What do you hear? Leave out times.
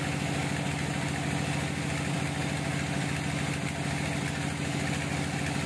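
Band sawmill running as its blade cuts lengthwise through a large log: a steady mechanical drone with a low hum.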